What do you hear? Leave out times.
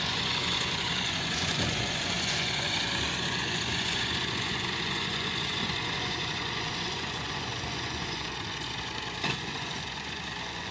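Massey Ferguson 385 tractor's four-cylinder diesel engine running steadily under load as it hauls a fully loaded sugarcane trolley.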